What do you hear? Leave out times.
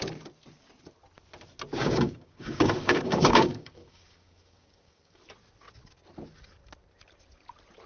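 Hot cooking water being poured off a metal pot of boiled long sea-snail shells, in two loud splashing gushes.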